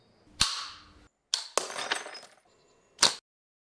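Sharp snaps and impacts from mousetrap-powered steel-ball shots: one hit about half a second in that rings out briefly, a small cluster of hits around a second and a half, and the loudest single snap a little after three seconds.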